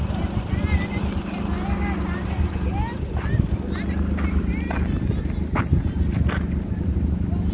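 Small birds chirping in short, quick calls over a steady low hum, with a few sharp clicks about two-thirds of the way in.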